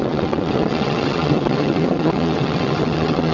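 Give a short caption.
Abra water taxi's inboard diesel engine running steadily under way, a loud, even drone with a constant low hum.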